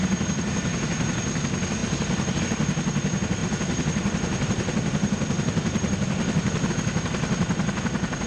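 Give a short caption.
Boeing CH-47 Chinook helicopter running on the ground with its tandem rotors turning: a steady, fast low rotor beat under a constant high turbine whine from its T55 turboshaft engines.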